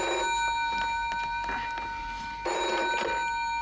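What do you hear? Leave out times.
Telephone bell ringing in the British double-ring pattern.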